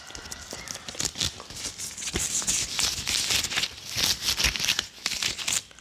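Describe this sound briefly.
White disposable rubber exam gloves being pulled on and stretched right at the microphone: rubbery crinkling and rubbing, broken by many sharp snaps.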